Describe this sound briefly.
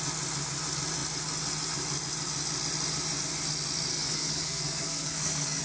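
1964 Chevrolet Impala's engine idling steadily, heard up close with the hood open.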